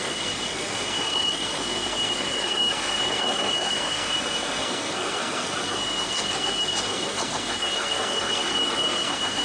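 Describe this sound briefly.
High-velocity pet force dryer blowing a steady blast of air, with a constant high-pitched whine over the rush of air.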